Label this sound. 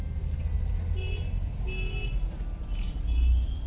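vehicle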